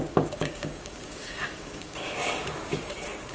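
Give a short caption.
Spatula stirring a thick flour-and-water sourdough starter in a jar.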